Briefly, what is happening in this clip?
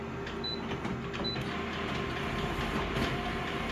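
Office multifunction copier making a single black-and-white copy. A few short high beeps come first.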